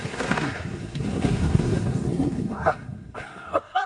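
Snow being shoveled off a roof: a long scraping rush of sliding snow, then a few short yelps and shouts near the end before it cuts off abruptly.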